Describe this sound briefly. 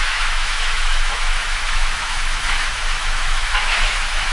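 Room tone of a lecture hall recording.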